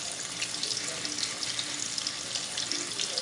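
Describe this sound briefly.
Breaded chicken cordon bleu shallow-frying in oil in a pan: a steady sizzle with scattered small crackles and pops, and a few sharper pops along the way.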